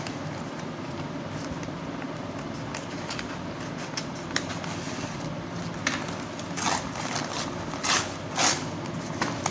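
Brown paper courier bag being cut open with scissors and handled: crinkling and rustling paper, with a run of louder crackles in the second half over a steady hiss.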